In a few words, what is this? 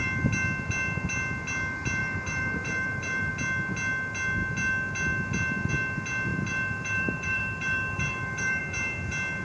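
crossing bell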